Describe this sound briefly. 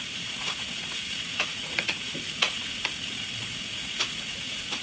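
Knife chopping green bell pepper on a cutting board: quick, irregular runs of sharp taps with short pauses between them, over a steady hiss.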